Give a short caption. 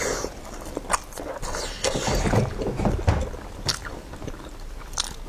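A person biting and chewing braised fried meatballs, with many irregular mouth clicks and smacks.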